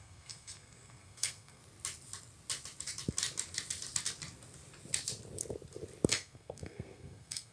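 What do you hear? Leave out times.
HO scale model train rolling past on its track, its wheels clicking irregularly over the rail joints, over a faint low hum.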